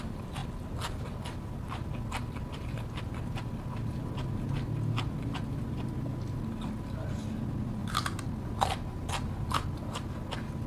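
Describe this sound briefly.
Close-miked eating: crunchy bites and chewing of raw vegetables dipped in sambal.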